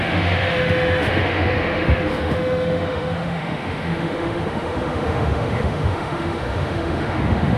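Steady engine hum, with a whine that falls in pitch over the first three seconds.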